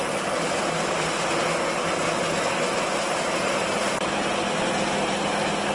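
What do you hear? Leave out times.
Claas Jaguar 950 forage harvester working at full load, chopping corn and blowing it into a forage wagon. It makes a loud, steady machine drone with a constant whine over the rush of the chopped crop, while a tractor runs alongside.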